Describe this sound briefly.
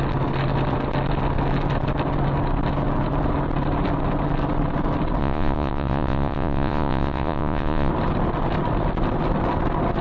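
Car engine and road noise at highway speed picked up inside the cabin by a dashcam, a steady hum under a rush of tyre and wind noise.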